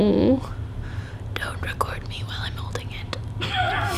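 A woman's voice: a hummed, pursed-lip sound falling in pitch in the first half-second, then soft whispering and mouth clicks, and a short voiced sound near the end, over a steady low hum.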